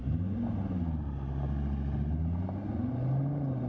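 Truck engine revving hard, its pitch rising and falling several times as the truck spins its wheels doing donuts on dirt.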